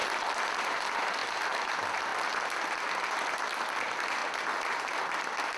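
Audience applauding steadily, a dense run of many hands clapping that eases off slightly near the end.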